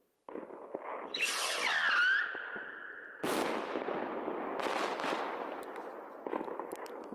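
A firework rocket with an 18 mm motor launches with a sudden rushing hiss about half a second in, with a falling whine as it climbs. About three and a half seconds in, its 3-inch nesting shell bursts with a sharp bang, followed by a rushing sound with scattered pops that fades out near the end.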